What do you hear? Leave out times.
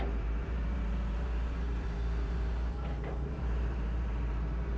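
Hitachi excavator's diesel engine running steadily while the boom, bucket and hydraulic thumb are worked, with scattered clanks and clicks.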